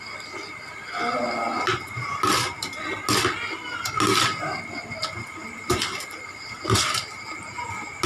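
A metal spoon clinks sharply against a ceramic bowl of papaya salad about half a dozen times, roughly once a second, as food is scooped. Softer chewing and mouth sounds of eating come in between.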